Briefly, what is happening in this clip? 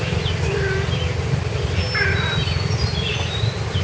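Outdoor ambience: a steady low hum.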